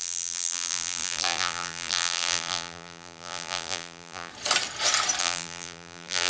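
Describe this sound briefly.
Metal coins and sequins on a belly-dance coin scarf jingling and chinking as the scarf is gathered and shifted by hand, in three spells with short lulls between.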